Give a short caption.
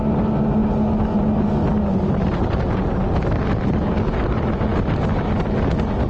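Small boat's outboard motor running at speed, with wind buffeting the microphone.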